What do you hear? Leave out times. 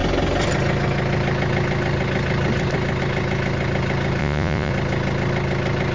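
John Deere 110 TLB backhoe loader's diesel engine running steadily while the backhoe is worked.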